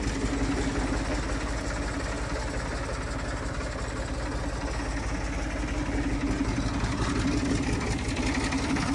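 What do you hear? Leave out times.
Fiat Štore 504 tractor's diesel engine idling steadily.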